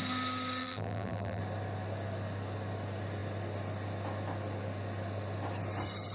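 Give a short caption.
Small DIY CNC mill running, its spindle giving a steady hum with a high whine.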